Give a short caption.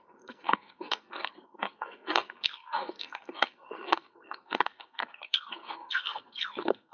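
Block ice coated in matcha powder being bitten and chewed: a dense run of sharp, rapid crunches as the ice cracks between the teeth.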